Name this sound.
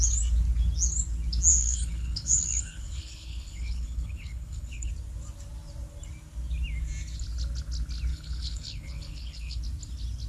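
birds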